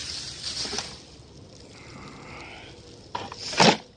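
Thin plastic trash bag rustling as it is gripped and handled, with a short, louder burst of rustling near the end.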